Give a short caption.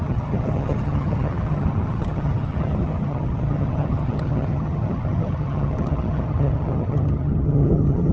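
Steady road and wind noise of a moving car driving on a wet road, with wind buffeting the microphone.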